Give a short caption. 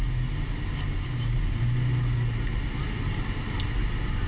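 Truck driving slowly, its engine and tyres giving a steady low rumble, picked up from outside the cab.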